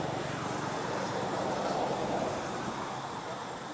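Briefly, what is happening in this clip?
A motor vehicle driving past.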